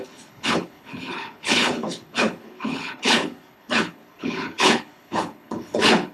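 Hand plane cutting across a curly maple board in quick back-and-forth strokes, each stroke a short rasping shave, about two a second.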